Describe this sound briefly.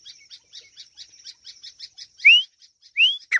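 Grey francolin calling: shrill whistled notes that rise and fall, given in quick runs in three bouts.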